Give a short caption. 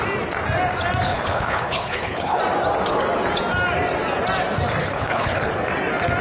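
Basketball game sound in an arena.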